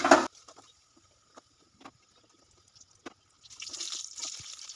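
Samosas frying in hot oil in a karai: a few scattered pops, then a steady sizzling hiss that starts a little past halfway.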